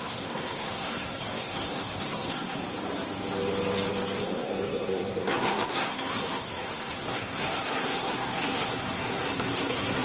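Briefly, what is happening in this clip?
A small motor-driven farm processing machine with a feed hopper running steadily, with a dense rattle of material passing through it.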